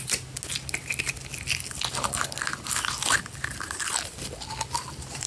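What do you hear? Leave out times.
Blue glitter slime squeezed and stretched by hand, giving a dense run of sticky crackling clicks and squelching squeaks.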